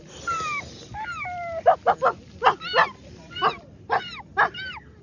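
A dog barking in short, high-pitched yips, about ten in an uneven run.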